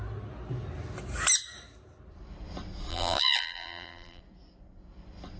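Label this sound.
frog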